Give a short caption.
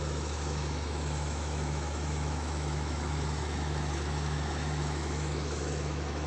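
Diesel generator sets of a train's luggage brake and generator car running steadily: a constant low engine drone with a regular pulsing hum.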